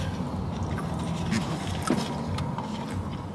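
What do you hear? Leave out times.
Eating sounds: chewing and a fork picking through a takeout burrito bowl.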